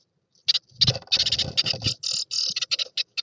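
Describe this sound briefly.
Adult tits moving about in the nest cup inside a nest box, rustling and scratching the moss and hair around newly hatched chicks.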